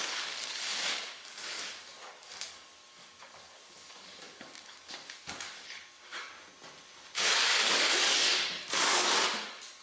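A cardboard shipping box holding a rolled aluminum diamond-plate sheet being opened and handled: cardboard rustling and scattered knocks. About seven and a half and eight and a half seconds in come two loud scraping rushes as the box is moved on the concrete floor.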